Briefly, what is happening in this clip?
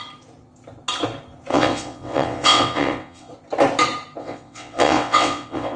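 Metal spatula scraping and knocking against the inside of a pressure cooker as cooked pumpkin is mashed.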